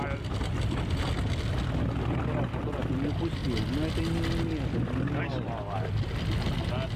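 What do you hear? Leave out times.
A boat's engine runs steadily under a handful of short, excited shouts from the people on board as a fish is reeled in and netted.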